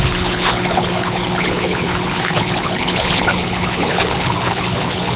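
Water trickling in a gravel-bed aquaponics system, with a steady low hum underneath.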